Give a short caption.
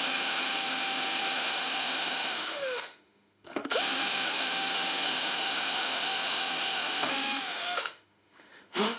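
Electric drill with a masonry bit grinding a hole through a glazed ceramic tile.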